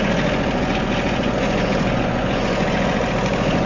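Diesel engine of a Kymron XH26D 3-ton mini excavator idling steadily, heard from the operator's seat.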